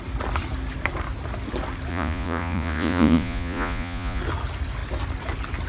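Woodland walk ambience: a shallow, rocky stream trickling, footsteps crunching on a gravel path, and a few faint bird chirps near the middle.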